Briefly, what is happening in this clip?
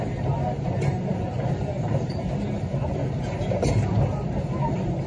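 Busy gym ambience.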